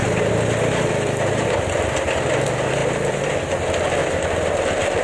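Motorcycle engine idling steadily under a steady hiss of rain.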